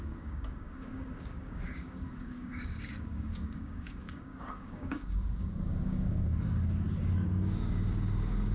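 Small metal clicks and scrapes as a steel pick works at the seals of a hydraulic clutch slave cylinder on a workbench. About halfway through, a louder, steady low hum comes in and holds.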